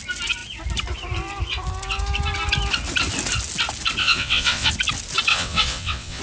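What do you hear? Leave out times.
Chickens clucking.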